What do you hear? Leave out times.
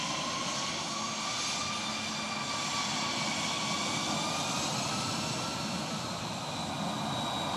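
Jet airliner engines approaching, a steady jet noise growing gradually louder, with high whining tones that waver up and down in pitch.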